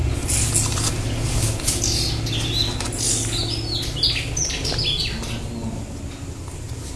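Birds chirping in the background, with a cluster of short high chirps around the middle, over a low steady hum.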